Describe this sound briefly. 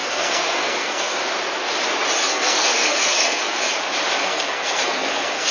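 Freight train of autorack cars rolling steadily past, with the clatter and rumble of wheels on the rails.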